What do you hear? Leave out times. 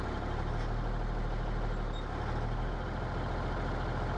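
Cummins 855 cubic-inch inline-six diesel of a 1950 Kenworth CD-521 idling, heard from inside the cab: a loud, steady low rumble whose note shifts a few times.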